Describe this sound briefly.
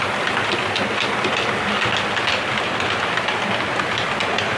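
Model railway train, an A3 locomotive hauling coaches, running along the track: a steady rolling whirr with many irregular light clicks of the wheels over rail joints.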